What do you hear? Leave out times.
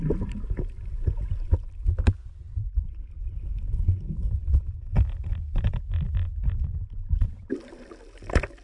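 Muffled underwater noise.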